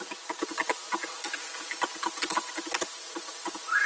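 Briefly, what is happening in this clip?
Computer keyboard typing: faint, irregular runs of key clicks with short pauses between bursts.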